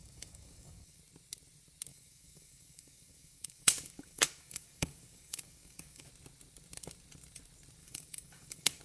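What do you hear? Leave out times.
Wood fire crackling in a fireplace: irregular sharp pops and snaps, a few much louder than the rest, over a low steady hiss.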